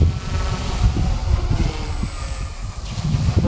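Small electric RC helicopter (Walkera 4F200 with a Turbo Ace 352 motor and 18-tooth pinion) flying, its motor and rotors whining. A high whine swells and bends in pitch for about a second midway as the helicopter works under load. Gusty wind rumbles on the microphone.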